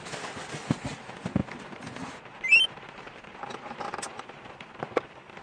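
Rustling and soft thumps of pillows and a quilted blanket being handled on a bed. About two and a half seconds in comes a short rising chirp, then light clicks and clinks of metal camping lanterns being touched and adjusted.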